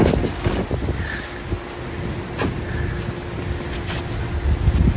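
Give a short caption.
Luggage being loaded into a car trunk: bags shuffled and set down with a series of short knocks, clicks and thuds from handles, buckles and the trunk floor, over a steady low hum.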